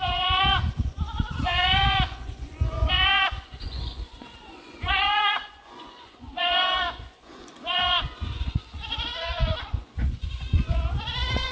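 Goats bleating over and over: about eight quavering calls, each half a second to a second long, spaced a second or so apart.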